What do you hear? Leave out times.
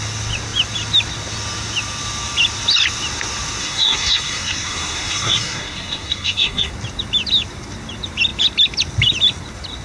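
A small flock of five-week-old chicks (Welsummer, Speckled Sussex, Partridge Rock and Easter Egger) peeping and chirping continually, many short high calls overlapping, over a low steady hum.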